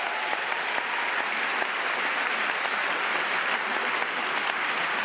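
A large theatre audience applauding steadily, a dense, even clapping.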